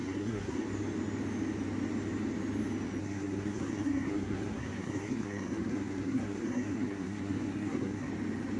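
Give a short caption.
Asphalt paver's diesel engine running steadily at close range, a constant loud drone with a low hum, as the paver lays the bituminous concrete course.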